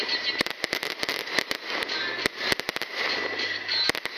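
Aerial fireworks shells bursting: sharp bangs come in quick, irregular clusters over a continuous crackle.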